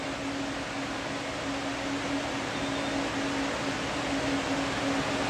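Steady background hiss with a constant low hum: room tone.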